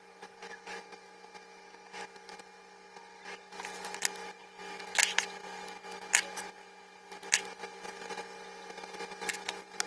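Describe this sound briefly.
Sharp clicks and taps from a drawing pen and plastic ruler on a notebook page, over a steady hum.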